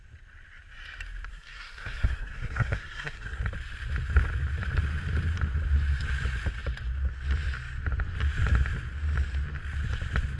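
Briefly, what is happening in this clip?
Skis carving and scraping on firm snow through a run of turns, with heavy wind rumble on the camera's microphone at speed.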